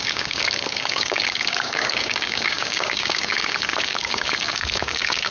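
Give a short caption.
Battered chicken drumsticks deep-frying in a wok of hot oil: a dense, steady crackle and sizzle of bubbling oil.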